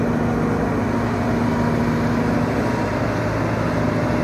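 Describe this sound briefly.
Old Sumitomo crawler excavator's diesel engine running steadily as the machine swings and works.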